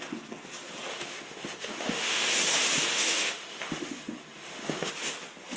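Sleeping bag fabric rustling as the bag is worked out of its stuff sack by hand, with a longer, louder swish of fabric about two seconds in and small scuffs and knocks around it.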